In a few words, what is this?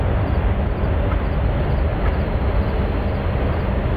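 engine noise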